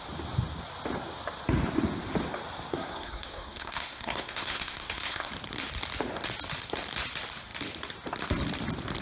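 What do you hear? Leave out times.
Ground fountain firework spraying sparks.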